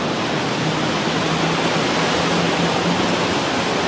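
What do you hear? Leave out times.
Steady, even hiss of rain falling in a misty drizzle.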